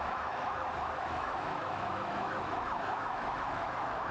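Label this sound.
siren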